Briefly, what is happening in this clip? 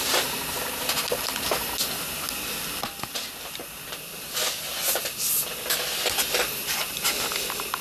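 Handling noise: a run of light, irregular clicks and rustles over a faint hiss.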